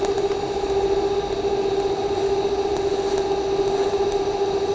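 TIG welding arc on steel tubing from an Everlast Lightning 275 multiprocess welder, running steadily: a constant buzzing hum over a hiss, with a few faint ticks.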